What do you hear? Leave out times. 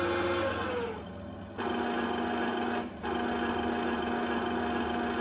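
Small electric motors whining in a 1/16 scale RC tank.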